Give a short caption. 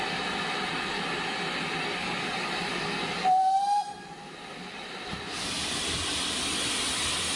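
Steam locomotive, GWR Manor-class 4-6-0 7822 Foxcote Manor, hissing steam steadily.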